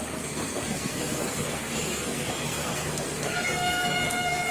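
Puris frying in hot oil in a kadhai: a steady sizzle. About three and a half seconds in, a steady pitched tone joins it and holds.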